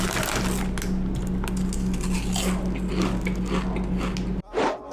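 Quest protein chips being crunched and chewed close to the microphone, with the chip bag crinkling as a hand reaches in. Near the end it cuts off and a short whoosh follows.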